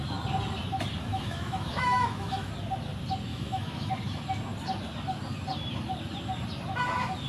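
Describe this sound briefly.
Yard ambience.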